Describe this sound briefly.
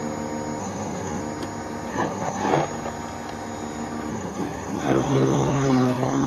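WORX 40V cordless 20-inch snowblower running.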